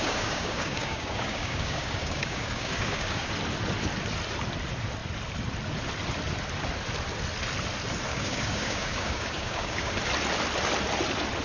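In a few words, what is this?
wind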